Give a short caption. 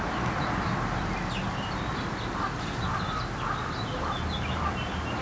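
Small songbirds chirping: many short, high chirps scattered throughout, over a steady background hiss.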